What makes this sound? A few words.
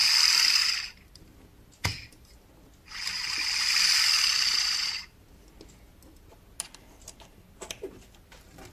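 metal parts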